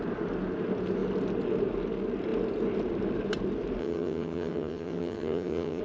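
Steady noise of riding on a bike: wind and road rumble, with a single sharp click about three seconds in.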